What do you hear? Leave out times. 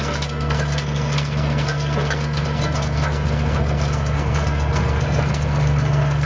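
Compact tractor engine running steadily as it pulls a two-stage roller crimper over a pea cover crop.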